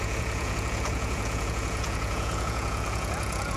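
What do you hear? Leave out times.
Tractor-powered thresher running steadily while threshing chickpea plants: a constant low engine drone with a fast, even pulse from the machine.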